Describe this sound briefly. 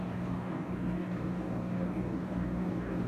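Steady hum of aquarium equipment, most likely the air pump, under the continuous fizzing hiss of bubble curtains rising through the tank water.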